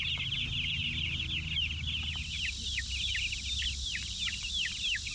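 A flock of Cornish cross broiler chicks peeping, a constant overlapping stream of short high peeps, each dropping in pitch, several a second.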